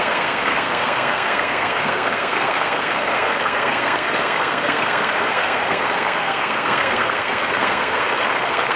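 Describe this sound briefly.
Mountain stream rushing and splashing over boulders in a small cascade, a steady, unbroken rush of water.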